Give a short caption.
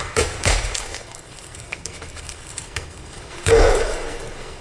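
Knife filleting a tautog on a bamboo cutting board: irregular crackling and ticking as the blade cuts along the backbone and through the rib bones.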